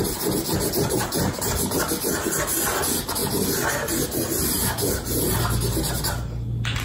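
Black felt-tip marker scribbling quickly back and forth on paper in many short rapid strokes, stopping a second or so before the end.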